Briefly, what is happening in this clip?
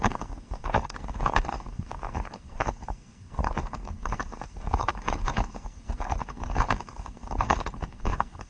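Walking footsteps on grass in a steady rhythm, with the nylon of a bundled paraglider wing rustling against the body at each step. A low rumble runs underneath.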